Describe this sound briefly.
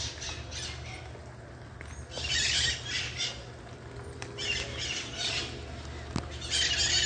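Marmosets calling with high-pitched chirps and chattering squeaks in repeated clusters, including a few short rising whistles.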